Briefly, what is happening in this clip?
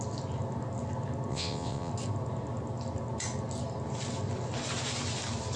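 Close-up chewing and lip-smacking on a honey-dipped fried chicken wing: wet, sticky mouth sounds with a few sharp clicks.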